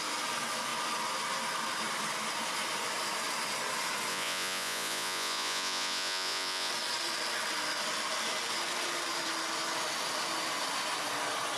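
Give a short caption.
Electric OO-gauge model train running along the track.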